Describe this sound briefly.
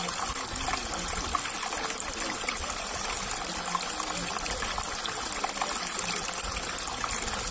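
Shallow water trickling over a smooth rock channel and spilling into a still pool: a steady, quiet running-water sound full of small splashes and gurgles.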